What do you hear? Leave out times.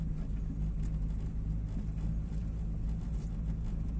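Inside a car's cabin: steady low engine and tyre rumble while driving slowly over brick-paved streets.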